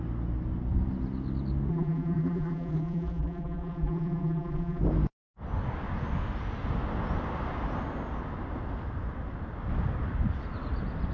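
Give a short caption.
Street traffic.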